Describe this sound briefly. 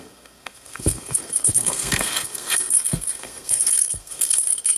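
Doberman puppy playing roughly with a hairbrush: her collar jingles and there is scuffling and clatter in two spells.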